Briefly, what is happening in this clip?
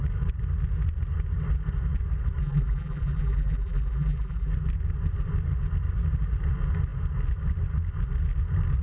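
Steady wind rumble on the microphone of a handlebar-mounted camera on a road bike riding at speed, with road noise underneath.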